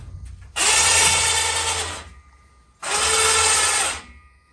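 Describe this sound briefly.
Harbor Freight electric ATV winch on a homemade crane, run by its hand controller, hauling a roof truss upright.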